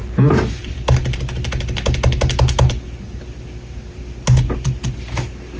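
Rapid keystrokes on a computer keyboard, about ten clicks a second for two seconds, then after a pause a single louder knock.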